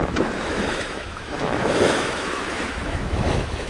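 Water rushing along a sailing yacht's hull as it moves under sail, with wind rumbling on the microphone. The water noise grows louder for a moment about two seconds in.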